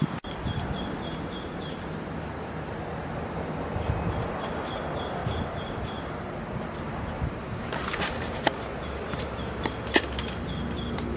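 Runs of short, high chirps from an animal, about four a second, stopping and starting again every few seconds over a steady outdoor background. A few sharp clicks come in the second half.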